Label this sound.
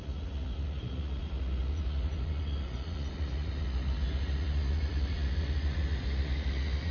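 diesel locomotive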